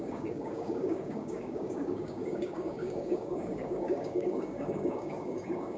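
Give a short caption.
Steady bubbling and gurgling of aquarium water.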